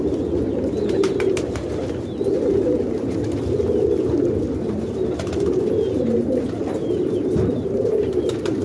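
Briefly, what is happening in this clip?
A flock of domestic pigeons cooing, many birds at once, making a continuous low, overlapping cooing chorus. Scattered light clicks run through it.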